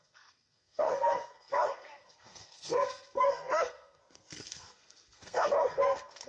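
A dog barking repeatedly at a wild lynx, in short runs of barks that follow each other more quickly near the end.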